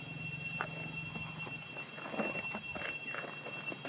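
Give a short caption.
Steady high-pitched drone of insects in the background.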